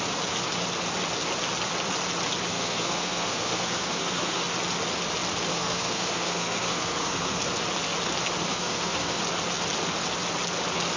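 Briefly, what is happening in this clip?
Steady, even rain falling on a surface, a constant hiss without breaks, with a faint steady low tone underneath.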